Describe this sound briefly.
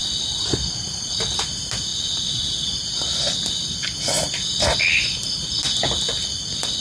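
A steady chorus of night insects chirring at a high pitch, with scattered sharp clicks and taps over it.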